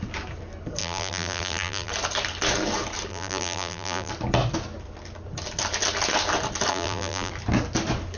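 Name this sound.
card pack wrapper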